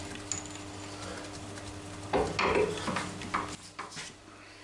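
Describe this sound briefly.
Milling machine spindle drilling a T-nut held in a vice.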